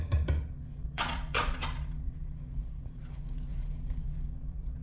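Wire whisk clinking against a metal saucepan, with a cluster of sharp clinks and knocks between one and two seconds in. This is followed by soft stirring of thick lemon curd with a silicone spatula over a steady low hum.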